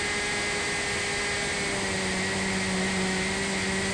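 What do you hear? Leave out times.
Model airplane's motor and propeller running steadily in flight, heard from a camera on the wing with air rushing past.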